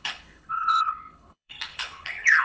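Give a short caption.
White-rumped shama singing loud, varied phrases with sharp clicks and quick whistled notes.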